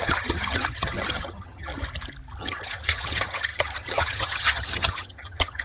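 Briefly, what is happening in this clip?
Small rubber boots squelching and splashing through a shallow muddy puddle, in quick irregular steps.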